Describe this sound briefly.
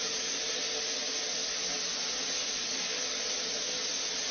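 A small, 116-year-old steam locomotive letting off steam as it stands: a loud, steady hiss of escaping steam, with a faint steady tone underneath.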